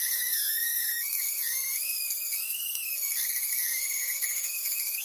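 Pneumatic die grinder with a small 'cookie' abrasive disc running against a metal plate: a steady high whine whose pitch wavers as the disc is pressed and eased. Near the end the pitch climbs briefly and drops back.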